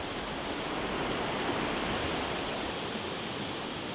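Fast river rushing over rapids: a steady, even wash of white water.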